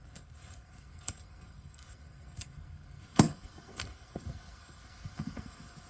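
Light clicks of a handheld slicer cutting potato slices onto a wooden board, then a sharp knock about three and a half seconds in, followed by soft taps as potato slices are dropped into a glass bowl.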